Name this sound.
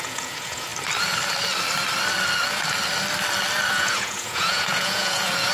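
pepper grinder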